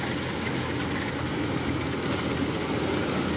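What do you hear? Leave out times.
Rice combine harvester running at close range: a steady engine drone mixed with the noise of its cutting and threshing machinery.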